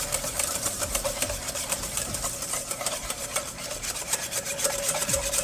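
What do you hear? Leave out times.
Wire whisk beating egg yolks in a stainless steel bowl, the wires scraping and clicking against the metal in rapid, even strokes. The yolks have thickened to the ribbon stage of a hollandaise, just before the butter goes in.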